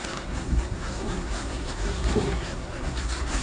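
Pencils writing on exercise-book paper: a quiet, scratchy rustle of graphite on paper with small taps.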